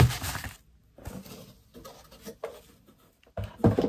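Tissue paper and packaging rustling and crinkling in short bursts, with quiet gaps, as someone rummages through it, once at the start and again near the end.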